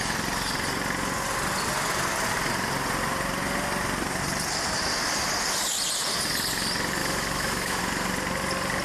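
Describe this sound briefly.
Go-kart engine running at racing speed, its pitch repeatedly climbing as the throttle opens out of the corners, over a steady rush of wind noise on the onboard microphone.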